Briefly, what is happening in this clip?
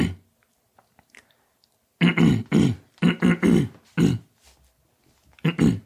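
A person's voice making short vocal sounds that are not words.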